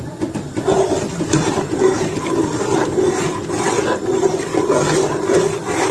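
Metal spoon stirring and scraping around a metal pot of broth just thickened with a flour slurry, with a few light clinks of the spoon against the pot.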